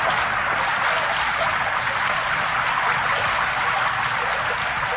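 Steady rainfall, an even hiss without breaks.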